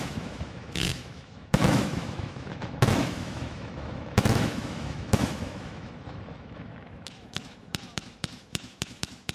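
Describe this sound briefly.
Daytime fireworks batteries firing smoke shells.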